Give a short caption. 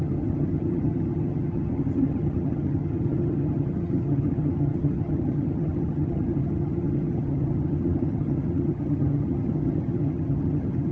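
Steady in-cabin noise of a Boeing 777-200ER in flight, heard from a window seat beside its Rolls-Royce Trent 800-series engine: a loud, even, low rumble of engine and airflow.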